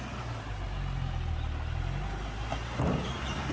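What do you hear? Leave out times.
Heavy diesel engines of a dump truck and bulldozer running, rising and falling in revs, with several short air-brake hisses.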